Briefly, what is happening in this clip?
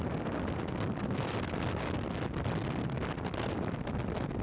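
Wind buffeting the microphone on a motorcycle riding at highway speed, mixed with the bike's road and engine noise into a steady loud rush.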